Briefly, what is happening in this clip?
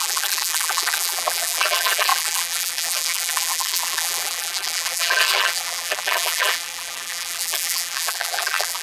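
Detailing clay bar rubbed back and forth over wet, lubricated car paint: a run of quick scratchy rubbing strokes, broken by a few short louder bursts.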